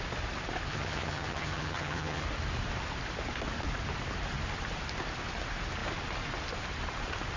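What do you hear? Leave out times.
Heavy rain falling steadily on a canvas tent, with scattered drop ticks over a continuous low rumble of deep, distant thunder.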